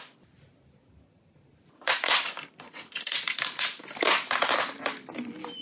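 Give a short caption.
Festool Domino XL DF 700 joiner running and plunge-cutting mortises into wooden blocks.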